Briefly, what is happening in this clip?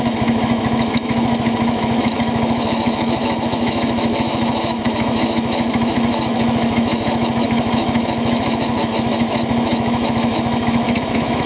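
International Cub Cadet 80 garden tractor's engine running steadily as the tractor drives over rough ground, heard loud and close from a mount on the tractor itself.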